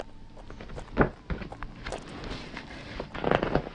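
A few scattered soft knocks with light rustling, the loudest about a second in, as a large picture book's page is handled and turned near the end.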